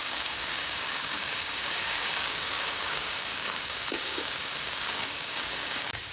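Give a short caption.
Fermented soybeans, ginger and garlic sizzling steadily in a hot wok as they are stir-fried and the added water cooks off.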